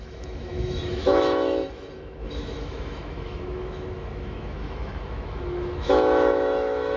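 Union Pacific diesel freight locomotive sounding its multi-note air horn for a grade crossing: a short blast about a second in, then a long blast from about five and a half seconds in, over the steady rumble of the passing train.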